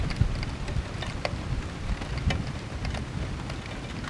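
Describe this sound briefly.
Thunder rumbling low and dying away over light rain.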